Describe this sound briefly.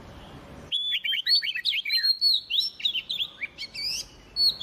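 Red-whiskered bulbul and oriental magpie-robin songs.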